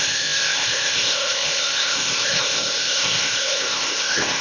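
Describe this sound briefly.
Handheld angle grinder with a polishing disc running against stainless steel sheet, buffing the panel as a finishing step. It runs without a break, and its motor pitch wavers up and down as the disc is pressed and moved.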